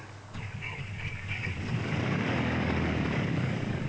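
A Beechcraft Musketeer's single piston engine starting. After a short click, the engine catches and a low rumble builds from about two seconds in as the propeller spins up.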